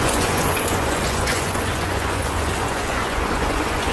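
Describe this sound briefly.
Steady rain falling on wet concrete, with scattered sharp drips.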